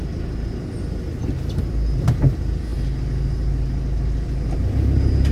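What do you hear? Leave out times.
Road traffic: a steady, deep vehicle rumble that grows gradually louder, with a few faint gliding whines and small clicks over it.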